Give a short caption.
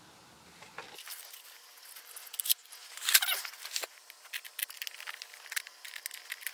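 Handling noise from wiping wet plastic in-wall speakers dry with a cloth: irregular rustling and rubbing with scattered small clicks and knocks as the speakers are turned over and set down.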